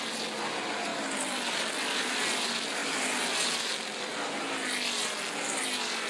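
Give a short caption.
NASCAR stock cars' V8 engines racing past in a steady stream. One car after another goes by, each engine note falling in pitch as it passes, with no let-up.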